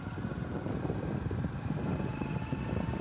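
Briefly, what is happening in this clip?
A few short clicks at the motorcycle's ignition.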